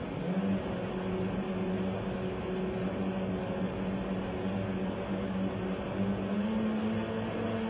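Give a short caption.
Turbocharged four-rotor Mazda rotary engine running on an engine dyno, holding a steady speed.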